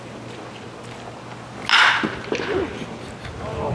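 A metal baseball bat hitting a pitched ball once, a sharp ringing ping about two seconds in, followed by faint voices.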